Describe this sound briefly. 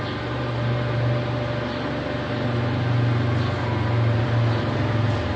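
Steady mechanical hum of running machinery.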